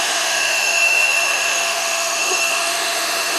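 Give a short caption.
Heavy electric drill driving a reduction gearbox to screw a steel pile into the ground, running steadily under load with a high gear whine.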